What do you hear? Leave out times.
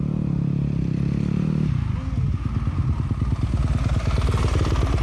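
Motocross bike engine revving up and down.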